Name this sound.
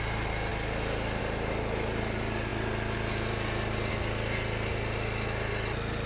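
tiller engine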